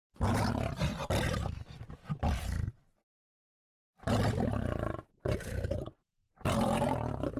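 Recorded tiger roars, loud and growly, in three bursts: a long one, then after a silent gap of over a second two shorter ones close together. The roars are a recording, not a live animal.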